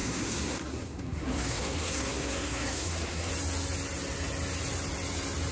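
Kärcher electric pressure washer running as it sprays foam degreaser through its foam-bottle nozzle onto a car floor mat: a steady motor hum under the hiss of the spray. About half a second in, the spray and hum stop for half a second, then resume.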